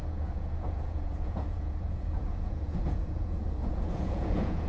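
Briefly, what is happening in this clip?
Running sound of a KiHa 48 500-series diesel railcar under way: a steady low diesel engine drone with a constant tone, and scattered clicks from the wheels on the rails.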